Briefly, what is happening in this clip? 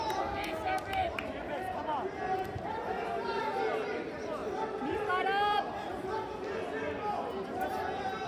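Many voices talking and shouting in a large echoing gymnasium, with scattered thuds.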